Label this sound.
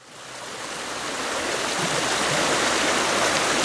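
river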